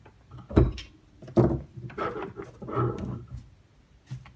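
Metal end cap and rotor of an old electric motor being worked loose and pulled out of the stator housing: two knocks, then scraping and rattling as the parts slide apart.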